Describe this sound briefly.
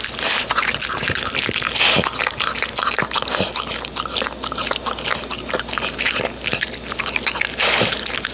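A small dog licking and eating soft puree from a stainless-steel tray: a steady run of quick wet licks and clicks of tongue and teeth against the metal.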